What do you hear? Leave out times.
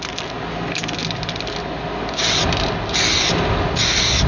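An aerosol can of weld-through primer rattling as it is shaken.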